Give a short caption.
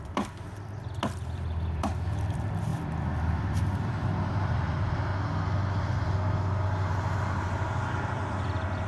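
A hatchet chopping into a fallen tree trunk.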